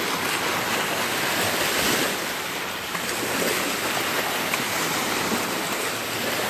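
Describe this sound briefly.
Low surf: small, closely spaced waves washing up over the sand at the shoreline, a steady hiss that swells and eases gently.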